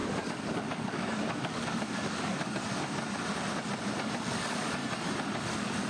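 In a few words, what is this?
train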